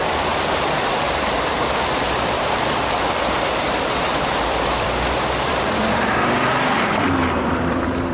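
Fountain jets splashing steadily into the basin, a continuous rushing hiss of falling water. A louder swell with a low hum rises briefly about six and a half seconds in.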